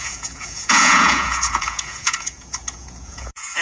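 A loud, noisy blast about a second in, followed by scattered sharp clicks, from a film action scene played on a TV.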